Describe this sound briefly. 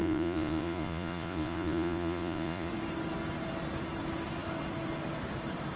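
Bombardier TRAXX electric locomotive (NS class 186) hauling intercity coaches, rolling slowly into the platform, with a steady hum from its traction equipment over the rumble of the train.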